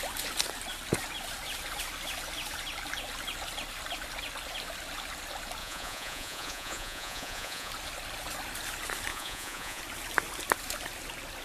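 Shallow creek trickling steadily over rocks. A faint run of quick ticks, about three a second, sits over it in the first half, and a few sharp clicks come near the end.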